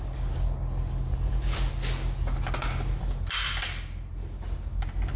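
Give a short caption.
Metal clicks and clacks of an SKS rifle being handled as its detachable magazine is fitted. A few sharp clacks come at uneven intervals.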